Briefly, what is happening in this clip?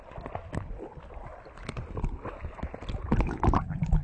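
Water sloshing and gurgling against a camera bobbing half-submerged at the surface. It sounds muffled.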